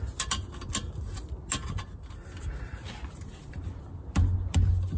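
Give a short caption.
A hex key clicking and ticking in the fill plug of a BMW E30 rear differential as the plug is screwed in and tightened by hand after refilling with oil.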